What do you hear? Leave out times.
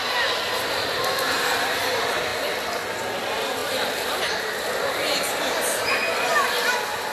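Indoor swimming pool hubbub: many voices overlapping and echoing around a large hall, with water splashing.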